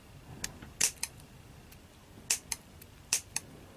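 Scissors snipping thin cereal-box cardboard: a series of short snips, mostly in pairs, about one pair a second.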